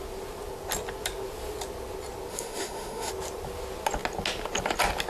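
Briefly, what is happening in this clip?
Saw chain links and the steel guide bar of an Echo CS-590 chainsaw clicking and rattling as the bar and chain are fitted back onto the drive sprocket.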